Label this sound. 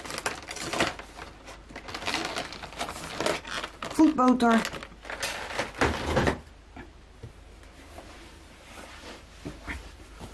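packaging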